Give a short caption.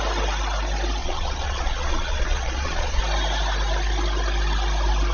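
Steady hiss-like background noise with a low electrical hum from an open microphone and sound system.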